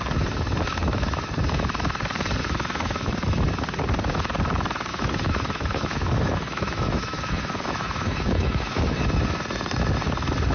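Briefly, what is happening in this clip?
Aérospatiale SA342J Gazelle helicopter hovering just off the ground, its Turbomeca Astazou XIVH turboshaft running at hover power after a compressor wash with a steady high whine over the low beat and rumble of the rotor.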